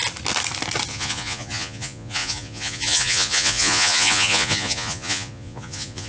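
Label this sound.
card pack wrapper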